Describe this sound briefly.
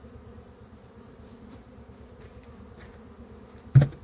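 Honey bees buzzing steadily around open hives, with about five sharp wooden knocks as hive boxes and frames are handled.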